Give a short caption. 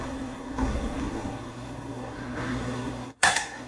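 An Allen key straining against a very tight steel Allen screw on a Sherline mill's Z-axis column.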